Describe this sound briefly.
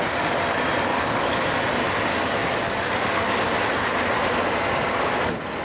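Electric locomotive passing close by, its wheels running on the rails with a faint wheel squeal.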